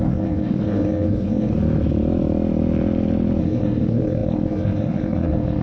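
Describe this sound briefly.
Piranha P190 pit bike's single-cylinder four-stroke engine running at low, steady throttle while ridden slowly.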